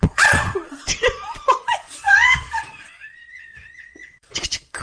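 Improvised vocal beat and mouth noises mixed with laughter: sharp pops at the start, squeaky gliding sounds, then a thin high whistle-like note held for about a second and a half, and a few clicks near the end.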